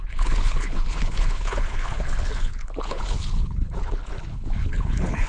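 Hooked bass splashing and thrashing at the water's surface right by the bank as it is reeled in, over a steady low rumble.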